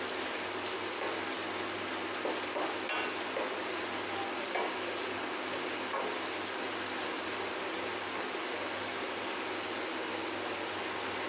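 Thick, cooked-down mutton gravy sizzling in a steel kadai while a wooden spatula stirs it, the spatula knocking and scraping against the pan a few times in the first six seconds. After that, a steady sizzle.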